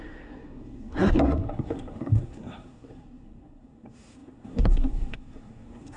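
Refrigerator door opening: a loud thud with a low thump about one and a half seconds in, a smaller knock soon after, and another loud thud about four and a half seconds in as the contents of the door shelf are handled.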